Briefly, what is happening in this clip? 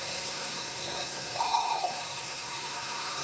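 Owl hooting in a night forest.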